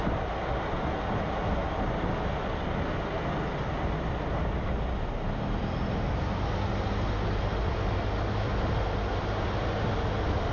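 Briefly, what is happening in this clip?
Road noise from beneath a moving vehicle: tyres rolling on asphalt and air rushing past the underbody, over a low steady hum from the drivetrain and exhaust.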